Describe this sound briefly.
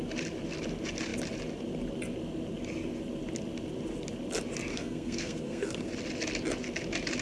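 Close-up crunching and chewing of dried cornstarch-and-water chunks.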